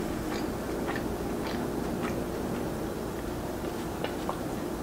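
A person chewing a mouthful of cheeseburger with goat cheese and arugula, mouth closed. The chewing is faint, with soft clicks at irregular intervals over a faint steady hum.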